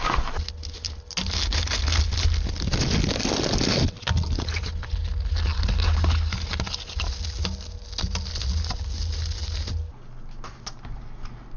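Plastic postal mailer bag being torn open and crinkled, the loudest tear just before three and a half seconds in, followed by rustling and handling of the cardboard box inside, which quiets down near the end.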